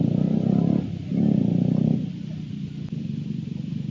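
KTM 250 Duke's single-cylinder engine running as the motorcycle rides at low speed. It gets louder under throttle twice in the first two seconds, then settles quieter.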